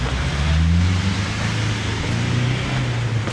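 A car driving past close by on the street, its engine hum loudest about half a second in and fading away near the end.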